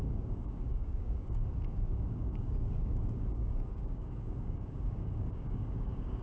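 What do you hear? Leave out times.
A car driving at road speed, heard from inside the cabin: a steady low rumble of tyres and engine.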